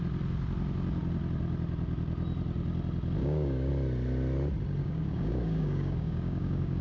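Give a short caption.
Suzuki GSX-R1000 K8's inline-four engine running at low revs in slow riding.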